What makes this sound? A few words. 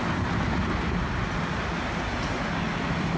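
traffic, locomotive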